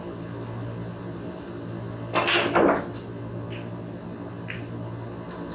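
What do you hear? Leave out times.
Snooker shot.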